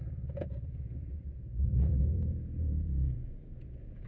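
BMW 325i's straight-six engine heard from inside the cabin, running steadily low, then revving up loudly about two seconds in and easing off toward the end.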